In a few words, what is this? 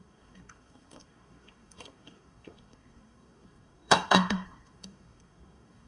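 measuring cup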